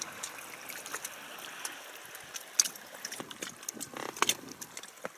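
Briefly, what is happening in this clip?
Water trickling and splashing around a small boat drifting on a river, with scattered small knocks and clicks.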